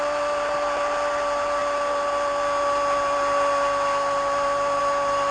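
Stadium crowd after a goal: a steady, even roar with a constant tone running through it.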